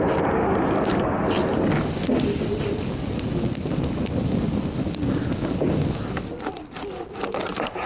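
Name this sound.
fish scaling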